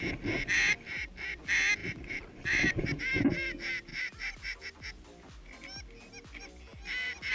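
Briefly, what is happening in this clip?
A large flock of geese honking, a dense chorus of overlapping calls that swells and fades in waves.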